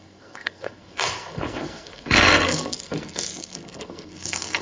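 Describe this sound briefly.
Metal forks clinking and scraping on ceramic plates, with chewing close to the microphone. A few sharper knocks stand out.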